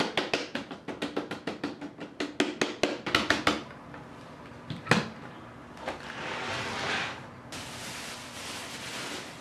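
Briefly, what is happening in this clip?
Dyson cordless stick vacuum running with a steady high whine.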